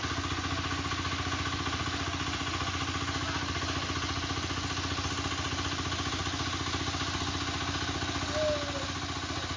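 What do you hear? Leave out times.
Small engine running steadily at one constant speed.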